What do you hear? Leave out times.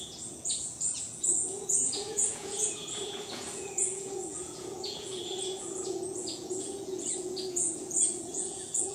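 Costa Rican rainforest dawn chorus.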